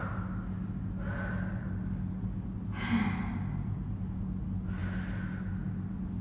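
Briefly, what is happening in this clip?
A woman breathing hard from exertion during glute bridge reps.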